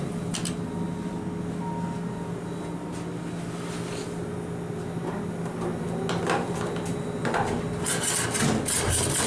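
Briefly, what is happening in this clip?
Hydraulic elevator cab with a steady low hum.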